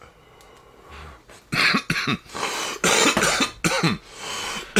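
A man coughing hard, a string of harsh coughs starting a little under two seconds in and going on repeatedly, brought on by a lungful of smoke from a glass bong.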